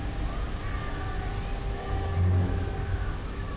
Plänterwald, Berlin, Germany - standing still, rain
forest path, few raindrops, standing under high bush, little girl of great laughter with tiny basket in her hand and her father join, sounds of cement factory, turning wheel, screams of people, winds
Sonopoetic paths Berlin